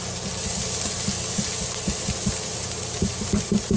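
Chopped shallot and garlic sizzling in an electric pressure cooker's inner pot on the sear setting, stirred with a silicone spoon. A quick run of knocks comes just after three seconds in.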